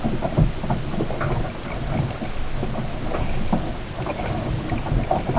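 Underwater ambient sound picked up by a camera on a submerged crab trap: a low rumble of moving water with irregular soft knocks and clicks.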